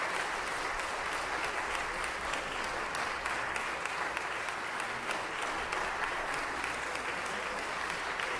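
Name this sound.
applause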